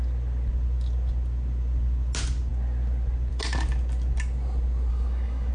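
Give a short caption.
Small hard parts clicking together as a steel rod with a spring is fitted through the servo arm of an RC motorcycle frame.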